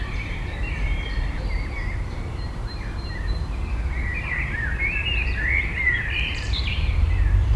Kopperpahler Allee, Kronshagen, Deutschland - Binaural evening walk
Evening walk, mostly quiet neighborhood, some traffic noise on the street, a train passing by, lots of birds, some other pedestrians and bicycles, unavoidable steps and breathing. Sony PCM-A10 recorder, Soundman OKM II Klassik mics with furry earmuffs as wind protection.
Schleswig-Holstein, Deutschland